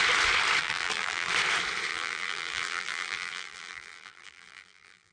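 Audience applauding in a large hall, dying away over about five seconds.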